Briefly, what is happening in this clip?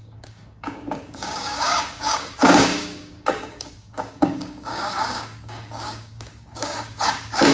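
Cordless drill driving screws into the wooden sewing table, in short bursts of the motor. There are several sharp knocks.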